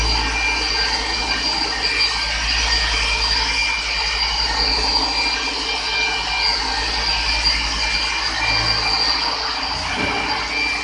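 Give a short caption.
Handheld car polisher with a foam pad running against painted bodywork: a steady high whine over a lower hum that fades and comes back a few times.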